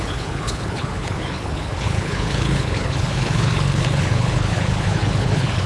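Low rumble of a motor vehicle's engine in the distance, growing louder through the middle, with a few faint small clicks and chirps over it.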